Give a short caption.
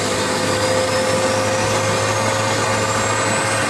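Homemade turbocharger gas turbine running with a loud, steady combustion roar.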